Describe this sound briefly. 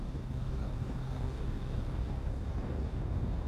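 Yuneec Typhoon G quadcopter in flight, its electric motors and propellers running with a steady buzz, heard from the camera mounted on the drone itself.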